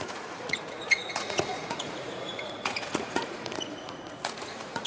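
Doubles badminton rally: sharp smacks of rackets striking the shuttlecock at irregular intervals, mixed with short high squeaks of shoes on the court mat.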